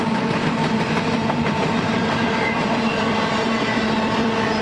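Empty intermodal well cars of a freight train rolling past: a steady, loud rumble and rattle of steel wheels on rail, with some clacking over the rail joints and a steady droning tone running through it.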